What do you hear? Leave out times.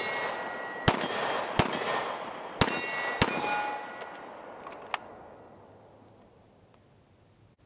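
A shot timer's short high beep.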